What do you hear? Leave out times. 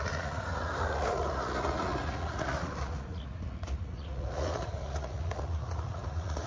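Skateboard wheels rolling on a concrete bowl, a continuous rolling noise that swells and fades as the rider carves the walls.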